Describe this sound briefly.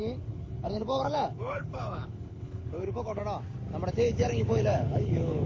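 Men talking beside a bus, over the steady low rumble of its engine idling close by.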